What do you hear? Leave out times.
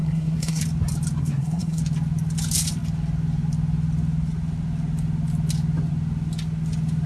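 Hands being wiped with a wet wipe.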